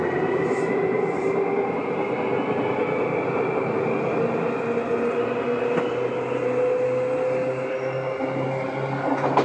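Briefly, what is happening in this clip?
Seibu 2000 series electric train running, its motor whine rising slowly in pitch as it gathers speed.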